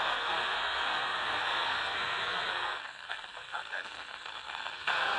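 Baofeng BF-F8+ handheld radio's speaker hissing with FM static while tuned to the weak SO-50 satellite downlink. Past the middle, for about two seconds, the hiss drops as a signal comes through carrying a faint, garbled voice, then loud static returns.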